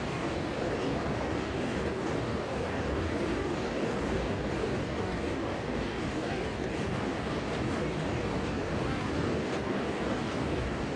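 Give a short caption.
Norfolk Southern freight train's cars, intermodal containers and tank cars, rolling steadily across a steel truss railroad bridge: a continuous, even rumble of wheels on rail, with a few faint clicks.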